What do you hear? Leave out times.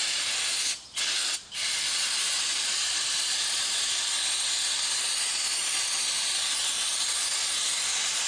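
Aerosol can of brake parts cleaner spraying: a quick series of short bursts.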